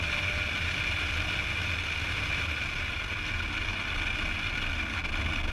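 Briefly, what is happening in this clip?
A 2008 Ford Mustang Bullitt's 4.6-litre V8 is running at track speed, with engine and road noise continuing steadily and loudly throughout.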